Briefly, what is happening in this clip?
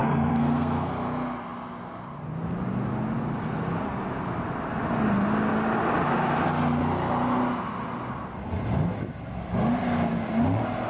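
2011 Chevrolet Camaro SS's 6.2-litre LS3 V8 exhaust under hard acceleration on a drive-by, its pitch climbing through each gear and dropping back at the shifts.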